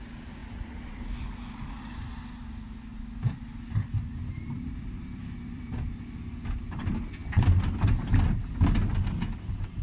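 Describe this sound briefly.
Dennis Elite 6 refuse lorry's diesel engine running with a steady hum while the Terberg bin lift works.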